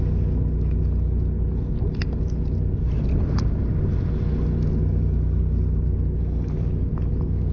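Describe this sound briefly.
Boat engine idling steadily.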